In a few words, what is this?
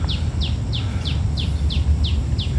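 bird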